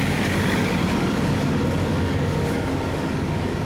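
Wind blowing across a phone microphone, with a steady low rumble underneath.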